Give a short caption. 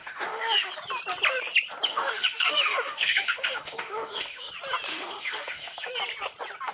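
A flock of chickens clucking as they feed, making many short, overlapping calls without a break.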